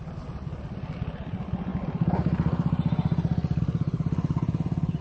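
A small engine running with a rapid, even putter, growing louder about two seconds in.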